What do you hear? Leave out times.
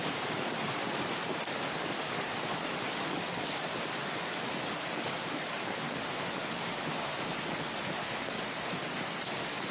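Steady rain falling, with many single drops striking sharply close by on an umbrella held overhead.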